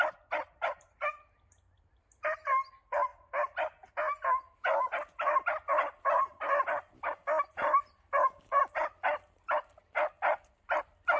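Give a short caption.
Beagles giving tongue while trailing scent.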